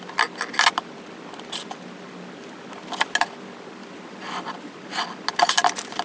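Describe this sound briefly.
Scissors snipping through a sheet of paper in a run of short, sharp cuts, with paper rustling as it is handled.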